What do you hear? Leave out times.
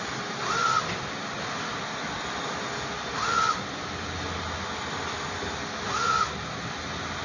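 UV flatbed printer printing: a steady whir of fans and motors.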